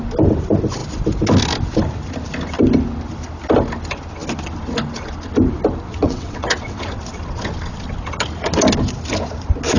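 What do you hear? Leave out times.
Hands working at a car's front brake caliper: scattered clicks, knocks and rubbing.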